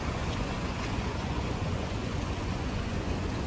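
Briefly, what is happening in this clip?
City street traffic noise.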